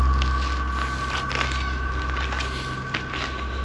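A steady low rumble with two faint steady high tones, and scattered small crunches and clicks of footsteps and camera handling on burnt debris.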